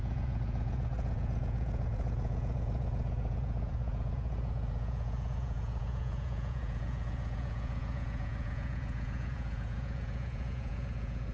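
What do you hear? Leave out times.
2020 Harley-Davidson Road Glide's Milwaukee-Eight V-twin, running through a Khrome Werks 2-into-1 exhaust with three-step headers.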